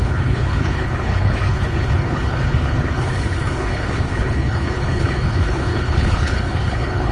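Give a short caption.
DAF DB250 double-decker bus running on the road: a heavy low diesel rumble with whining tones that rise and fall in pitch as it speeds up and slows down.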